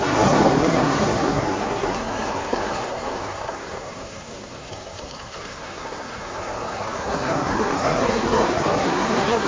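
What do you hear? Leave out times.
Sea waves surging onto a rocky beach.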